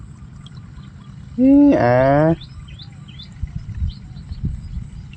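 A single drawn-out vocal sound about one and a half seconds in, lasting about a second, its pitch rising briefly and then held. Faint bird chirps come and go behind it.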